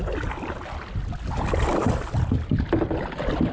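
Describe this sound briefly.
Water splashing and knocking irregularly against a small boat on a moving river, over a steady low rumble.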